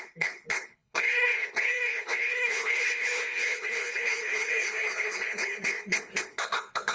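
Duck call blown in a calling sequence: a few short quacks, then three long drawn-out quacks, then a fast run of shorter quacks that keeps going.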